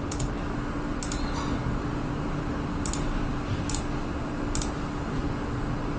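Computer mouse clicking: about six faint, sharp clicks at irregular intervals while a formula image is pasted into a spreadsheet. A faint steady hum runs underneath.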